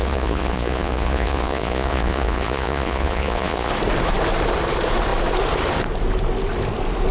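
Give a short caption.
Wind buffeting the microphone: a steady rushing noise with a deep rumble underneath.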